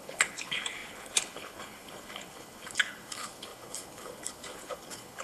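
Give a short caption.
A person chewing shrimp.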